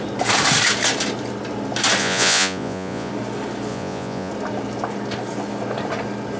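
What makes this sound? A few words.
aluminium foil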